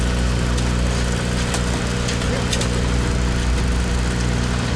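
Sportfishing boat's engine running steadily at idle, a constant low drone with steady tones, with a few faint clicks over it.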